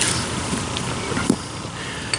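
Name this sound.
click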